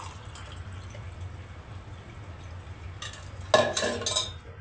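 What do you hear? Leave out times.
Lemon water poured from a steel pot into metal tumblers in several separate pours.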